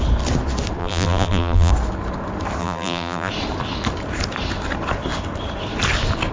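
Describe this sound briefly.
Clear slime with crumbled eyeshadow powder worked in by hand on a wooden board: sticky clicks and crackles as it is folded and pressed.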